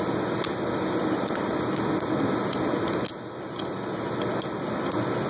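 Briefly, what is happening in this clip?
Irregular, scattered metallic clicks of a lock pick and tension wrench working the pins of a four-pin Chateau padlock with spool pins during single pin picking, over a steady faint hiss.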